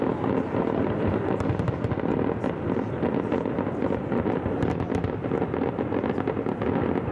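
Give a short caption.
Fireworks display: aerial shells bursting one after another in a dense, continuous barrage of bangs and crackling.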